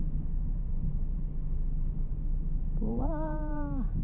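A steady low background hum with no distinct events. Near the end, a person's voice holds one drawn-out vowel for about a second, rising at first and then level.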